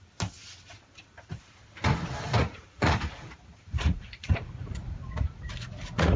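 A run of knocks and thuds as a person gets up from a table and walks out, with a louder cluster about one and a half to two and a half seconds in and a door banging about five and a half seconds in.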